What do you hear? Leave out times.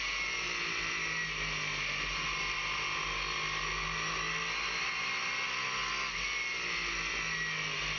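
Race car engine heard from inside the cockpit at racing speed.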